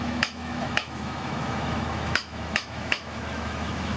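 Five sharp knocks, unevenly spaced, as a wooden handle is driven down into the hot socket of a forged steel garden tool, over a steady low hum.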